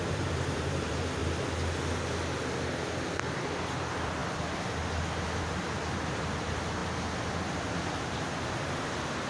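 Refrigerator compressor rigged as a paint-spray air compressor, running: a low steady hum under a loud, even hiss, with one small click about three seconds in.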